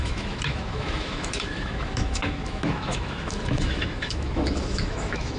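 Forks and a spoon clinking and scraping on ceramic plates while two people eat chowmein fast, with noodle slurping between the clinks. The clinks come irregularly, with the loudest a little before three seconds in and again near four seconds.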